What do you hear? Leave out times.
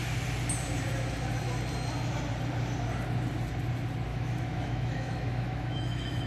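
Steady low hum of running machinery.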